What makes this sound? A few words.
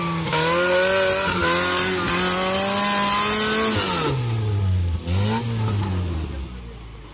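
car engine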